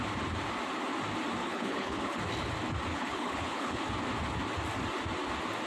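Steady whooshing background noise like a running fan, with faint pencil strokes on paper as two letters are written into a workbook.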